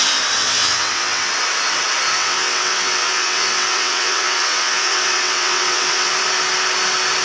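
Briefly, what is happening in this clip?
Table saw built into a wooden bench running steadily.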